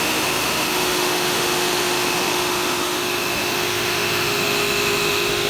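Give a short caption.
Black & Decker corded jigsaw cutting a thin wood sheet.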